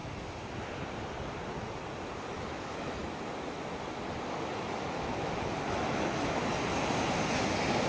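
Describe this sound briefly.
Ocean surf.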